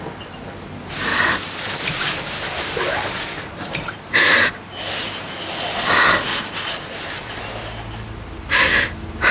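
A woman sobbing, with short, uneven gasping breaths in separate bursts that come every second or two.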